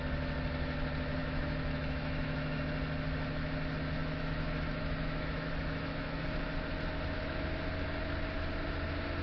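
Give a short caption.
City bus diesel engine heard from inside the passenger cabin with the engine hatch open, running loud and steady under way, its pitch drifting slowly up and down.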